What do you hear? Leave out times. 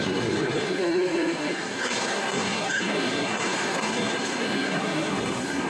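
Passenger coaches of a departing train rolling past.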